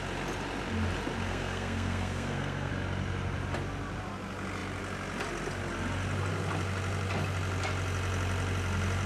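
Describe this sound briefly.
Doosan DX55W wheeled excavator's diesel engine running steadily, its low hum swelling at times as the hydraulics work the arm and bucket.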